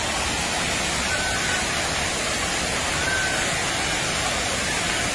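Waterfall pouring over a wide rock ledge in several cascades: a steady, even rush of water.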